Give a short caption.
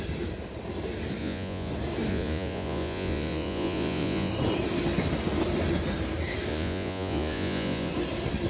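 CSX freight train of tank cars and covered hoppers rolling past at speed: a steady rumble and clatter of steel wheels on the rails, with irregular clicks and a sustained wheel squeal throughout.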